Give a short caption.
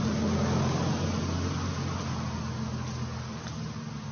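A motor vehicle's engine passing by.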